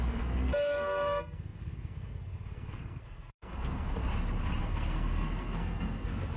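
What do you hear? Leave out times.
Engine and road noise of a moving bus heard from inside, a steady low rumble.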